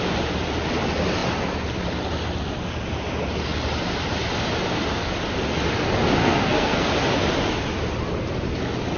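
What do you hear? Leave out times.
Ocean surf breaking on a beach of sand and pebbles.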